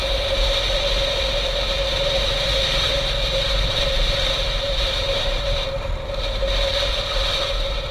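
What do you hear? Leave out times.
Motorcycle engine running at a steady cruise, heard from the rider's seat.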